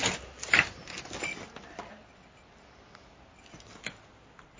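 Footsteps crunching over dry leaves and broken brick rubble, a few sharp crunches in the first second and a half, then only faint scattered crackles.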